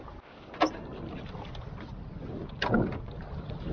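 Wind rumbling on the microphone aboard a small open boat on the sea, with a sharp click about a second in and a louder knock near the end, likely the boat being handled.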